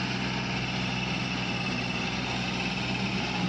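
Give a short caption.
Farmtrac 60 tractor's three-cylinder diesel engine running steadily under load while pulling a heavily loaded trolley.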